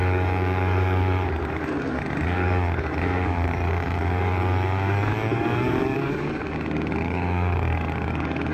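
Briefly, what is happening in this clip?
Racing kart engine running at low, fairly steady revs with small rises and dips.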